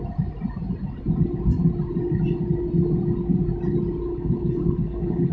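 Jet airliner cabin noise on the ground: a steady low rumble with a steady hum underneath, with a few faint clicks.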